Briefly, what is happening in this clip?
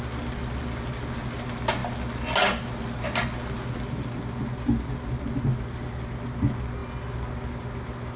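Water spinach stir-frying in a metal wok: a wooden spatula stirs and knocks against the pan.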